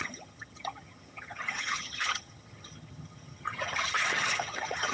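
Footsteps moving through wet, overgrown ground: scattered rustles and splashes, with a sharp one about two seconds in and a louder burst of splashing and rustling about four seconds in.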